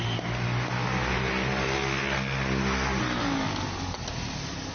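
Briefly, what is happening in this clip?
A motor vehicle's engine passing close by.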